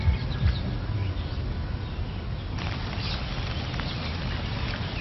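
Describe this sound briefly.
Countryside ambience.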